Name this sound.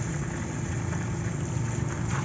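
garden hose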